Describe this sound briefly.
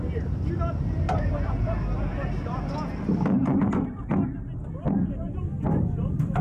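Several people talking at once over a steady low vehicle rumble, none of it close enough to make out.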